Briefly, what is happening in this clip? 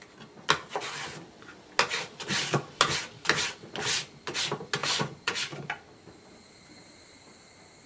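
Ramie (karamushi) strips being scraped with a hand scraper against a wooden board, stripping off the outer bark to free the fiber.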